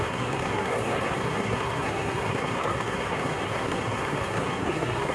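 A parked police van's engine idling steadily.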